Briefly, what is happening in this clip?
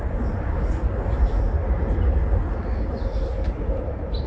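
Small birds chirping in short, scattered calls over a steady low rumble of outdoor background noise.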